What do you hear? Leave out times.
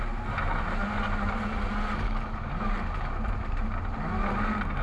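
Ford Fiesta R5 rally car's turbocharged 1.6-litre four-cylinder engine at full race pace, rising and falling in pitch with each gear change, over loud gravel, tyre and wind noise from a camera mounted on the outside of the car.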